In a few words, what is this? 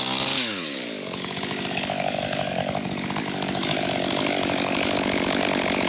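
chainsaw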